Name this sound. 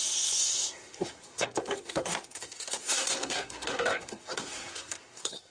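pneumatic cylinder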